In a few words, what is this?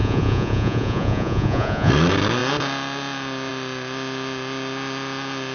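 fire pump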